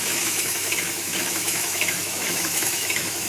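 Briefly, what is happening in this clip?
Fully automatic UU9.8 steel-clip magnetic core assembling machine running: a steady hiss and a dense, continuous patter of small mechanical clicks over a constant hum.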